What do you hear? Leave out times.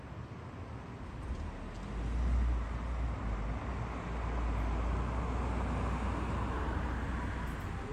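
Road traffic.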